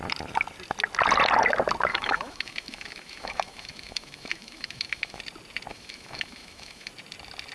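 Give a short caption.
Muffled underwater sound picked up by a submerged camera: faint scattered clicks and crackles over a low water hiss.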